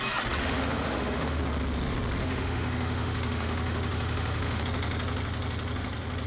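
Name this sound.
motorcycle engine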